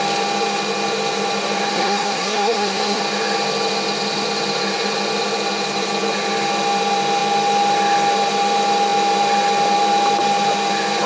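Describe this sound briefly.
Steady machine hum made of several held tones.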